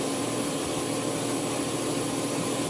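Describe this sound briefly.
Power-tool motor of a homemade chainsaw-blade grinder box running at steady high speed, its blade shredding foam Nerf footballs.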